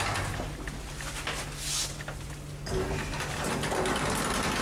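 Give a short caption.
Elevator car running with a steady mechanical hum.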